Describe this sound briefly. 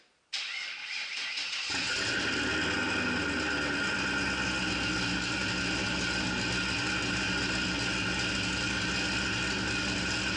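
Cammed C5 Corvette Z06's LS6 V8 cold start: after a brief hum.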